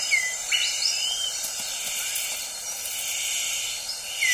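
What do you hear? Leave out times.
Rainforest ambience: a steady high insect chorus, with short hooked whistled bird notes now and then.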